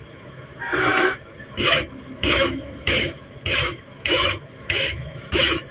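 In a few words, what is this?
metal file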